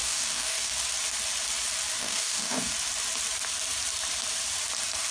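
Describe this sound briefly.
A vegetable filling of onion, leek, grated carrot and zucchini with suet sizzling in a frying pan.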